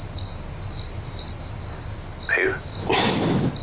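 Crickets chirping steadily in the background, a few short high chirps a second.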